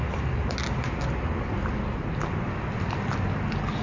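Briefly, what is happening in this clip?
Lycan Shepherd puppies chewing and gnawing on a raw tilapia.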